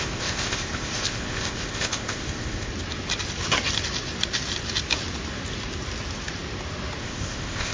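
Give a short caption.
Bare feet stepping over dry leaves and twigs and brushing through undergrowth: irregular soft crackling and rustling.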